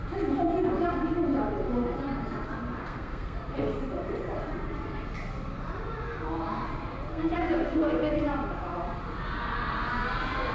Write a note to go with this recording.
Navigation, Site staff are introduced to a group of children MRT, Sony PCM D50 + Soundman OKM II